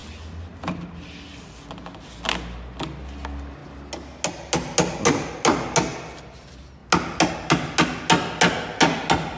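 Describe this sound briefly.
A few scattered knocks and rubbing as the door's window trim is worked by hand.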